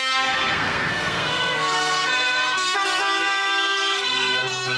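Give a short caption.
Truck air horns honking over and over, several horn tones sounding together and changing pitch in steps, over the trucks' engines.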